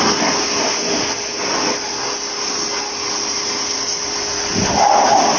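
Pressure washer jet spraying water onto a motorcycle's rear wheel: a steady hiss of spray over a steady hum, getting louder and splashier about four and a half seconds in.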